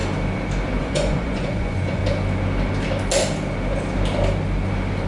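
Small metal clicks and clinks from a lockout hasp and laminated steel safety padlock being fitted by hand, with one sharper click about three seconds in.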